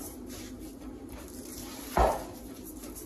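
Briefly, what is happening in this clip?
Dry seasoning rub shaken from a small metal tin, pattering faintly onto a raw pork butt.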